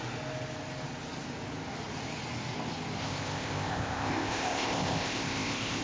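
Steady low mechanical hum over a haze of background noise, growing a little stronger about two-thirds of the way through, with one sharp knock near the end.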